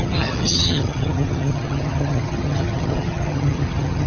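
Outdoor street noise: a steady low rumble, with a short hiss a little under a second in.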